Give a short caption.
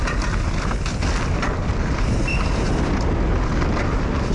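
Mountain bike descending a rough dirt trail: steady wind rumble on the microphone and tyre noise, with frequent clicks, knocks and rattles from the bike over the ground.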